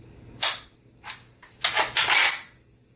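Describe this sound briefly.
Metallic snaps and clacks of a Hi-Point 995TS carbine's action in an MBS-95 bullpup stock being worked by hand and dry-fired during a function check.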